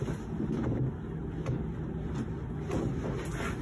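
Handling noise as a patient's bent leg is worked on a treatment table: a sharp click right at the start, then soft rustles of clothing and padding and a muffled knock about three seconds in.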